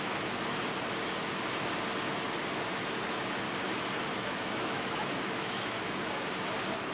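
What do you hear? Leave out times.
Fire hose nozzle flowing water onto a burning wooden building: a loud, steady rushing hiss of the stream, with a low steady hum underneath.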